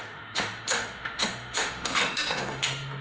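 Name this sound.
bearing press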